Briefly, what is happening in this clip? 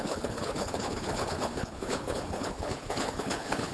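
Summer toboggan sled running down a stainless-steel trough, a loud, continuous rattle and rumble of the sled in the metal channel.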